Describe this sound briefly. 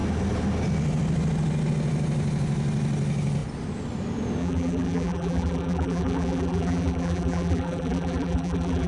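Heavy truck's diesel engine running steadily, heard from inside the cab while driving on a gravel road.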